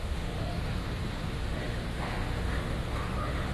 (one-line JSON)
{"title": "新竹縣游泳館, Zhubei City - Walk through the passage between buildings", "date": "2017-05-07 14:21:00", "description": "Walk through the passage between buildings, Traffic sound", "latitude": "24.82", "longitude": "121.02", "altitude": "33", "timezone": "Asia/Taipei"}